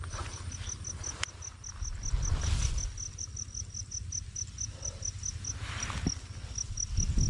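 An insect chirping in a long run of short high-pitched pulses, about four a second, with a brief pause and stopping near the end. A low rumble runs underneath, swelling about two seconds in and near the end.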